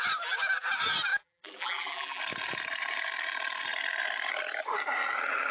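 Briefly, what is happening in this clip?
A flock of Egyptian geese honking and cackling together, many harsh calls overlapping.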